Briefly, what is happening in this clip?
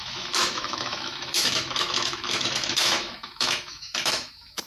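Beyblade spinning tops whirring and rattling on a plastic stadium floor, with sharp clacks as they strike each other.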